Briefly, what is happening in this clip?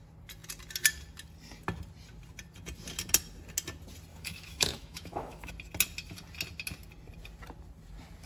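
Small metal engine parts and hand tools being handled.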